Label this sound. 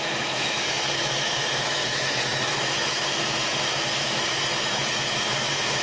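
food chopper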